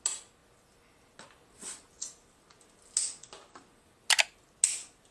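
Snow crab legs being cracked and picked apart by hand, with eating mouth noises: a string of sharp cracks and clicks. The loudest two come in quick succession about four seconds in.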